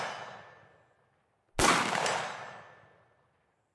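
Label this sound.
rifle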